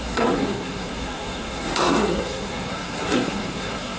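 A 1986 GMC square-body pickup's taillight housing clunking against the steel bedside as it is worked out of its opening. Three knocks, the loudest about two seconds in and a faint one about three seconds in, over a steady shop hum.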